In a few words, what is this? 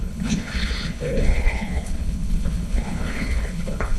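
liquid pouring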